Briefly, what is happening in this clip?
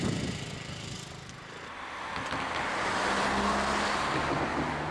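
Road vehicles passing a level crossing.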